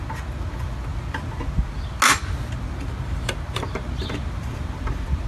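Light, scattered metallic ticks of a small wrench working the little nut at the primer bulb nozzle of a two-stroke lawn mower engine, with one loud sharp clack a little over one and a half seconds in.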